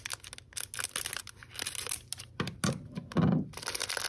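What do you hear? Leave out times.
Clear plastic wrapper of a baseball-card rack pack crinkling and tearing as a cell is snipped open with scissors and the cards are pulled out.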